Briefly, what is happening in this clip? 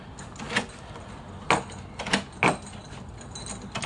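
A bunch of keys jangling against a steel entry door as a key is worked in its lower lock cylinder.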